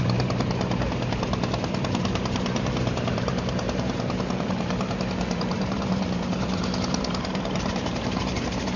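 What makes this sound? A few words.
boat engine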